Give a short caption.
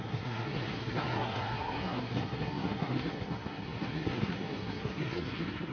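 Diesel locomotive hauling a goods train.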